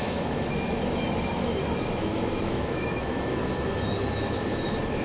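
Interior noise of a Scania OmniLink city bus under way: a steady engine and road rumble, with a brief hiss at the very start.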